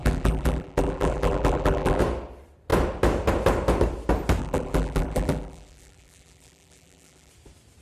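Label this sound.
car door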